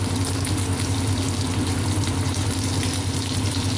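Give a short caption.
Small dried fish (tuyo) frying in hot oil in a nonstick pan: a steady sizzle with fine crackling throughout. A steady low hum runs underneath.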